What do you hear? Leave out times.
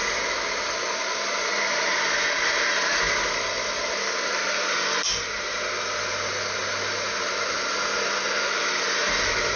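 Handheld electric mixer running steadily, its beaters working a thick mixture in a stainless steel bowl.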